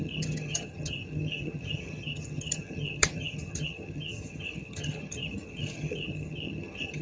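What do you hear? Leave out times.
An insect chirping in a steady, even rhythm, with scattered sharp clicks and knocks from a mini grinder's keyless chuck being handled and twisted by hand.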